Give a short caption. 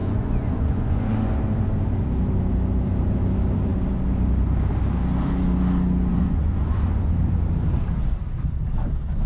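Small van's engine and road noise heard from inside the cab while driving. The engine note changes pitch a few times as the van speeds up and slows.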